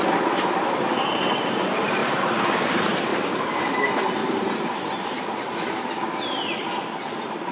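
A steady mechanical rumble with a rapid fine clatter, slowly fading. A few short high chirps, and a brief high call falling in pitch about six seconds in.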